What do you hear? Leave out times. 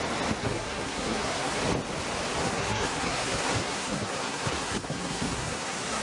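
Whitewater rapids of the Sunwapta River rushing over boulders: a loud, steady noise of churning water.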